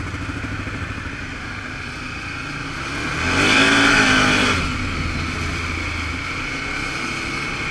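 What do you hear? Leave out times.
ATV engine running steadily with a constant drone, pulling away from idle onto the trail.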